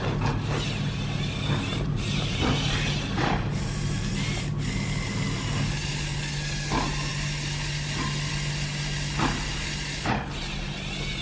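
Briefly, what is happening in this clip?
Electric motors and plastic gears of a Lego Technic 42030 Volvo L350F remote-controlled wheel loader whirring steadily, with scattered clicks and ticks as it drives and works its bucket through snow.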